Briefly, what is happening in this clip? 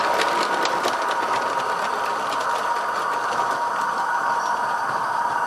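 Small model locomotive running on track.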